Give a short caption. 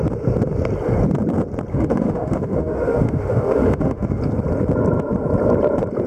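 Muffled, steady rushing and gurgling of water heard underwater through a camera housing, with swimmers' fins churning bubbles.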